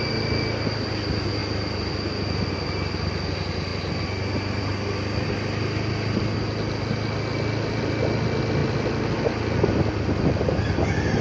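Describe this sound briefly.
Steady engine and tyre noise of a vehicle driving along a smooth asphalt road, heard from on board, with a constant faint high whine and a thin high tone that comes and goes.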